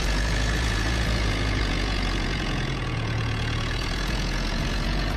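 Engine of an old rough-terrain forklift with a telescopic boom, running steadily as the machine drives along.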